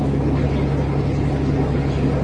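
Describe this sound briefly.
Aquarium water running and bubbling steadily over a low, even hum from the tank's circulation.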